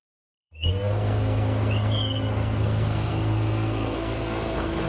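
Motorboat engine running at a steady speed, heard from on board; it cuts in abruptly about a second in.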